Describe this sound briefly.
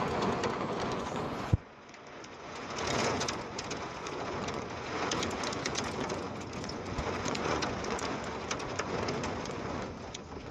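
Heavy rain mixed with small hail, a dense patter of drops and hailstones striking the window and yard.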